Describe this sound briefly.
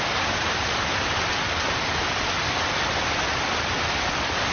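Steady, even rain falling.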